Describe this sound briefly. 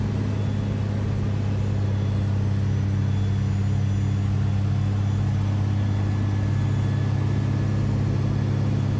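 Cockpit sound of a Cessna O-1G Bird Dog's Continental O-470 six-cylinder engine and propeller running with a steady drone.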